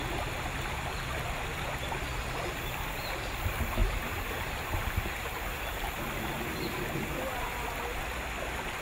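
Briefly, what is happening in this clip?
River water washing and lapping against the hull of a small wooden boat, a steady low noise.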